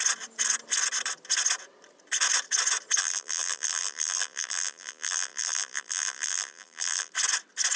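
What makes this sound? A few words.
file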